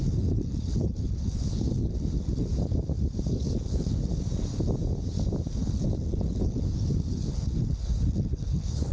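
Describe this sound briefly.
Wind buffeting the microphone.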